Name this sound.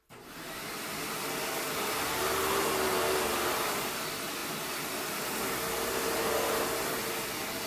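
vacuum cleaner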